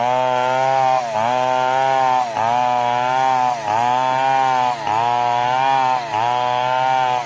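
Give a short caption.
Chainsaw engine running hard.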